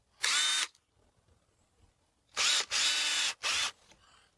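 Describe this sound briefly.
Cordless drill with an eighth-inch bit boring rivet holes through an aluminum brace strip. It gives a few short blips.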